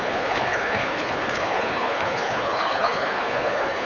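Several basketballs bouncing on a hardwood gym floor and hitting the rim during warm-ups, over a steady murmur of crowd chatter in a large echoing gymnasium, with a couple of brief high squeaks.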